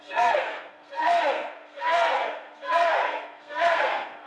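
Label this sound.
crowd chant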